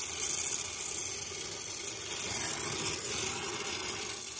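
Oxy-fuel brazing torch flame running steadily, a continuous rushing hiss over a low rumble, as a copper refrigerant-line joint is brazed.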